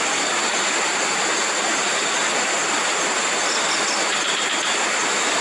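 Steady hiss of rainforest background with a constant high insect drone. About four and a half seconds in, a brief run of about six quick high chirps.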